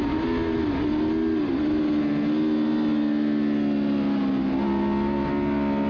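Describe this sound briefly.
Honda VFR750 RC24's V4 engine heard onboard at racing speed, revs climbing and falling through the corners, with several sudden jumps in pitch at gear changes.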